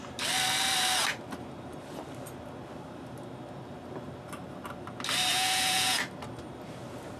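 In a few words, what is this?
cordless drill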